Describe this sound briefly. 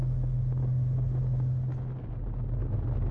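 Bass boat running at speed: a steady low outboard motor drone mixed with heavy wind buffeting on the microphone.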